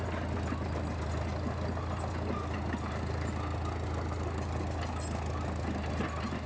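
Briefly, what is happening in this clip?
Small Caterpillar crawler dozer's engine running at a steady speed as the machine crawls along.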